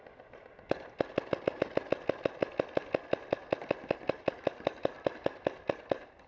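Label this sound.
paintball marker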